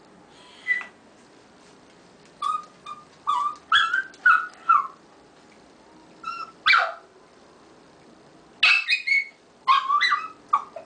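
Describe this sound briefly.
A dog whining and yipping over and over, in short high-pitched cries.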